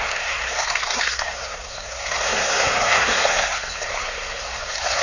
Baltic Sea, Nordstrand Dranske, Rügen - Tiny waves on sandy shore
late may, a calm sunny evening at a sandy shoreline, tiny waves rolling in, moving sand up and down, in and out
recorded with Olympus LS11, pluginpowered PUI-5024 mics, AB_50 stereo setup
Vorpommern-Rügen, Mecklenburg-Vorpommern, Deutschland, 30 May 2021, ~19:00